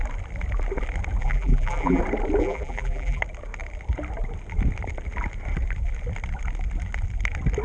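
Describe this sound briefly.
Underwater sound picked up by a snorkeler's camera: muffled water sloshing over a steady low rumble.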